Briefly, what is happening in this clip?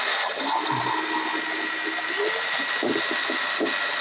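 Cordless drill-driver motor running, spinning a hook to twist two fine resistance wires together.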